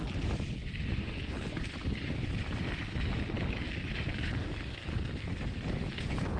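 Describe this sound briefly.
Wind buffeting the microphone over the rumble of a mountain bike's tyres on a sandy dirt trail.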